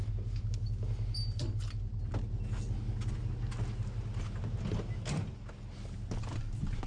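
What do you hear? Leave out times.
Pickup truck engine running with a steady low hum.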